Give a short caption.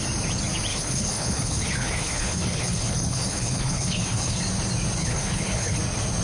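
Night-time outdoor ambience: a steady high chirring of insects over a low distant hum, with scattered faint chirps coming in small clusters.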